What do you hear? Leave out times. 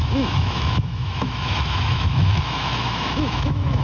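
Great horned owl hooting.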